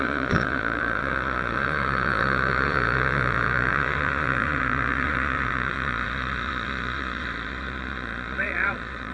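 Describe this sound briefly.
Steady engine and road-traffic noise around a fire rescue truck, broken by several sharp knocks and clunks.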